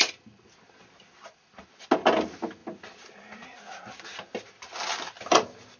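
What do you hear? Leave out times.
Irregular clicks, knocks and short scrapes of hands working with tools and fittings.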